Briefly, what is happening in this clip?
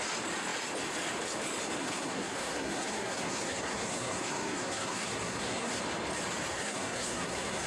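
Freight train of railway tank cars rolling past close by, wheels clattering steadily over the rail joints.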